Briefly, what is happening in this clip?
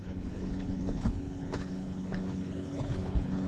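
An engine running steadily, with scraping and knocking as a hose is pulled hand over hand up across clay roof tiles.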